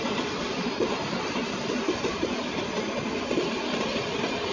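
Hot metal blade scraping and sliding along the plastic walls of a lead-acid battery case as it melts through the seams: a continuous rough scraping with many small irregular knocks.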